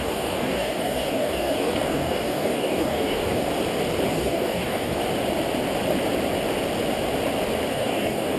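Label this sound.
river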